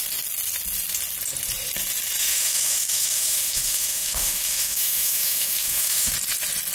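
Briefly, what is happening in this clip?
Baby potatoes sizzling in olive oil in a stainless steel frying pan, the hiss swelling and fading.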